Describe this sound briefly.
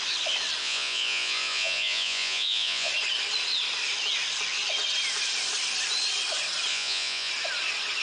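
Forest ambience.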